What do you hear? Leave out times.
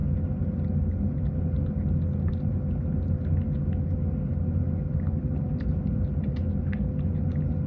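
A cat eating from a bowl: small, irregular chewing clicks over a steady low hum that carries a faint steady tone.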